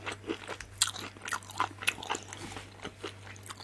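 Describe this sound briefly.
Close-miked biting and chewing of crispy pan-fried vegetable dumplings: a steady run of small crunches and mouth clicks.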